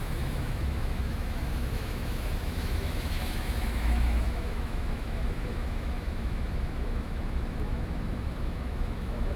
Zhongshan District, Taipei - Thunderstorm
In front of the entrance convenience stores, Sony PCM D50 + Soundman OKM II
台北市 (Taipei City), 中華民國, 6 July, 14:37